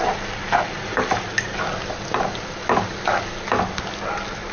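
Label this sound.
stirring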